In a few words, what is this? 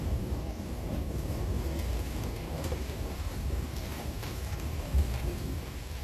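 thunderstorm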